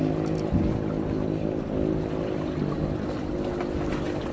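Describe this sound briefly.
A steady, low motor drone with several even pitched tones, over wind and water noise.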